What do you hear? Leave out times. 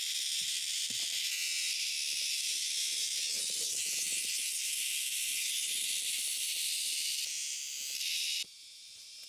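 Dense night chorus of insects and frogs calling, loud and steady and high-pitched, with faint rustles and knocks underneath.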